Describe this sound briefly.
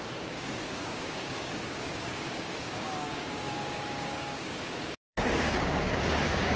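Heavy rain and rushing floodwater: a steady, dense wash of noise.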